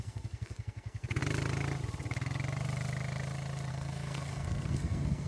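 Quad bike engine idling with an even pulsing beat, then revving up about a second in and running steadily as the quad pulls away towing an old tyre on a chain through bracken.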